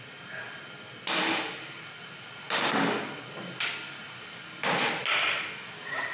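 Eskrima stick striking a stack of rubber tyres: five sharp hits, each with a short noisy tail. The last two come about half a second apart.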